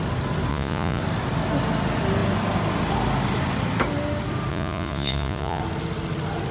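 Steady low vehicle-engine rumble of street traffic, with a single sharp clink a little after three and a half seconds in.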